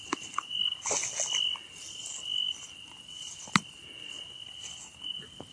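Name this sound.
footsteps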